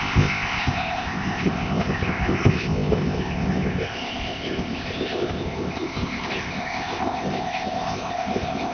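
Steam-hauled passenger train, led by the LNER A4 Pacific Sir Nigel Gresley, running along the line, heard from a carriage window: a steady rumble and clatter of wheels on rail. A faint whine comes in for a few seconds past the middle.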